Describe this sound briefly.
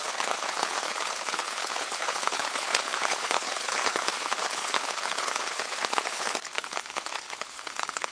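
Heavy rain drumming on a canvas tarp overhead: a dense, steady patter of drops.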